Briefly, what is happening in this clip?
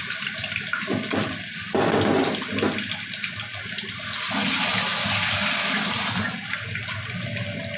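Battered tempe mendoan deep-frying in a wok of hot oil: a steady sizzle with scattered pops and a few sharp knocks.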